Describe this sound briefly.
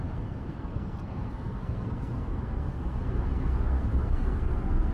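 Busy city street ambience: road traffic passing.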